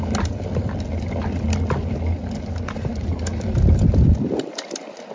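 Wheels of a pulled cooler rolling over concrete, a steady low rumble with scattered clicks and footsteps; the rumble drops away about four and a half seconds in.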